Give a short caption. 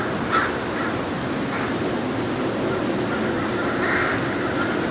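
A flock of crows cawing, many harsh calls overlapping: these are mobbing calls aimed at a raptor.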